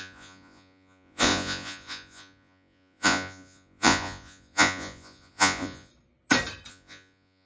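Hammer blows on a ceiling fan's motor housing mounted to the ceiling. There are six sharp strikes, each ringing briefly. The first comes about a second in, and the rest follow roughly one a second.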